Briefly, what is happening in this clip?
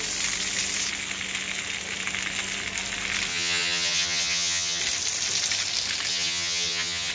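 Heavy rain falling on a concrete path, with runoff pouring in streams from a roof edge and splashing onto it: a dense, steady hiss.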